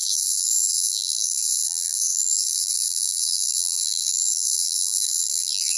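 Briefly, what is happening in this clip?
Many short bird chirps and whistles over a steady, high-pitched insect drone.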